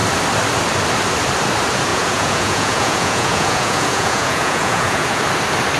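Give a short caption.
Heavy rain falling in a steady hiss.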